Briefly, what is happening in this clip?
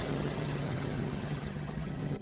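Vehicle engine running as a truck drives, steady and low.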